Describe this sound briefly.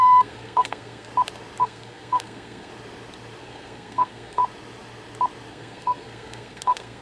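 Uniden Loud & Clear DECT 6.0 cordless handset giving key beeps as its buttons are pressed through the menus: many short single-pitch beeps at an uneven pace, with several longer beeps scattered among them.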